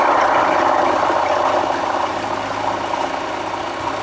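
Bernina electric sewing machine running steadily as it stitches a seam down two layers of calico. It eases off and runs quieter from about a second in.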